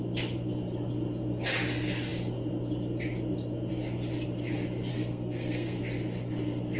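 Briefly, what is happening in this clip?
Aquarium pump humming steadily.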